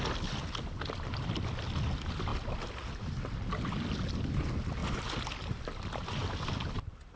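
Kayak paddle strokes splashing through the water, with wind buffeting the microphone as the kayak moves across the sea. Near the end the sound drops suddenly to a much quieter background.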